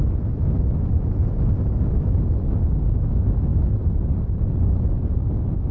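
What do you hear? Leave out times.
Wind rushing over the microphone of a camera mounted in the open cockpit of an RC sailplane in flight: a loud, steady low rumble of wind buffeting with no pitched motor sound.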